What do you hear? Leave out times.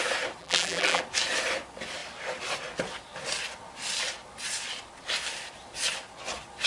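A hand rubbing and stirring a dry mix of corn semolina, fine semolina and flour in a bowl.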